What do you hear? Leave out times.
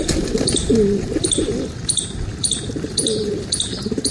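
A flock of pigeons cooing, many low throaty calls overlapping.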